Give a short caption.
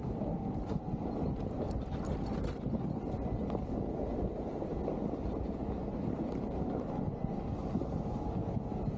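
Jeep JK on 37-inch tires driving through deep snow.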